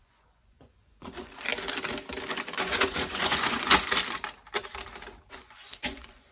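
Tissue paper crinkling and rustling as it is folded over a sneaker in a shoebox. It starts about a second in, with brief pauses, and stops near the end.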